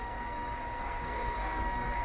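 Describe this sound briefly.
Permobil M3 power wheelchair's electric recline actuator running as the backrest lowers: a faint, steady electric hum with a thin high whine, growing slowly louder.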